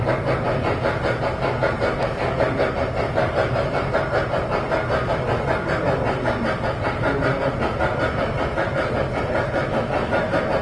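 Model train running along the layout track: a steady rumble and hum of wheels and motor with a fast, even pulsing clatter.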